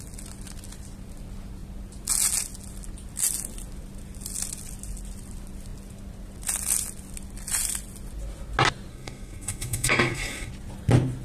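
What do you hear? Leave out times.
A crisp fried potato snack pulled apart by hand, its crust crackling in short bursts.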